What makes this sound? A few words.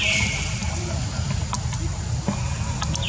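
animal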